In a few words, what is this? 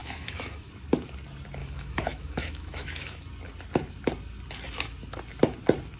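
spoon stirring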